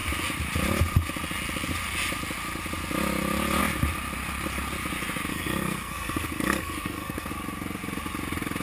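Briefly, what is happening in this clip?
Dirt bike engine heard from on board, revving up and down as the rider works the throttle.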